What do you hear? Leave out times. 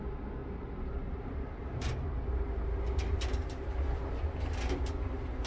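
Mitsubishi Grandy passenger elevator car travelling down: a steady low rumble of the moving car.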